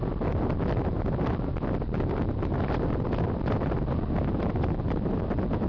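Loud, steady rushing noise with a heavy low rumble, like wind or overload on the microphone.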